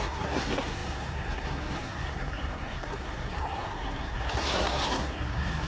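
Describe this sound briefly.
Clothing rustling as a jacket is pulled on.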